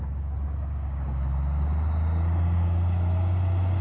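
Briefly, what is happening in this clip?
Diesel engine of an old Komatsu crawler bulldozer running steadily under load while pushing soil, a deep even drone with a faint whine that drifts in pitch.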